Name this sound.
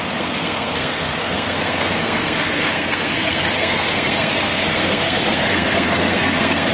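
vehicle engine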